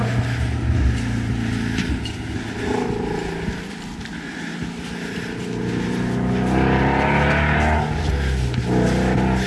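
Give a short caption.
Footsteps on a dirt trail.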